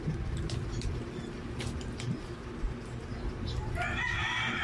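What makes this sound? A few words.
rooster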